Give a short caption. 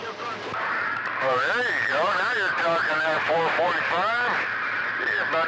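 A distant station's voice coming in over a CB radio's speaker, thin and band-limited under static and hum.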